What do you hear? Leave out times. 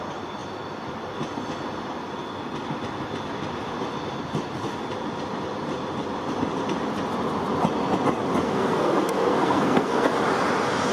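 Double-deck TGV high-speed train rolling past along the platform.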